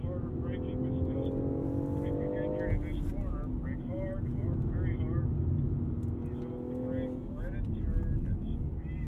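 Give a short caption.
The 2019 BMW X4 M40i's turbocharged 3.0-litre inline-six, heard from the driver's seat, pulling hard through the gears.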